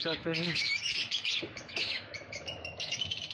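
Lovebirds chattering: a dense run of high, rapid calls with brief pauses.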